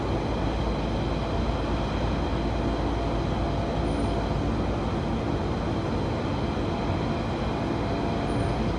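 Steady running noise of a London Underground Central Line 1992 Tube Stock train, heard from inside the carriage: wheels on rail and traction equipment, with a steady whine running through it.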